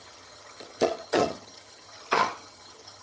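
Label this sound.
spatula stirring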